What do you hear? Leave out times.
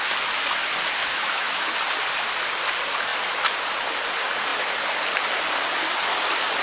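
Steady rush of water, growing gradually louder.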